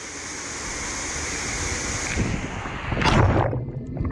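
Steady rushing hiss of water close to the microphone, then a loud splash about three seconds in as the camera plunges underwater, after which the sound turns muffled with underwater bubbling.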